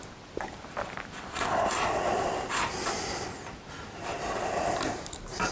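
Stock steel fork spring of a Yamaha MT-07 being drawn up out of the fork tube, its coils clicking and scraping against the tube at irregular moments, with the loudest clicks just before the end.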